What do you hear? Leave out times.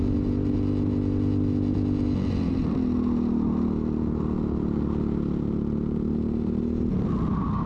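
Briggs & Stratton LO206 single-cylinder four-stroke kart engine at racing speed. Its pitch climbs steadily.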